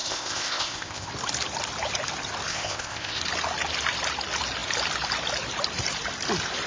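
Water streaming and dripping off a cast net as it is lifted out of a river and shaken over a plastic crate, with many small splashes and patters as fish and water drop from the mesh.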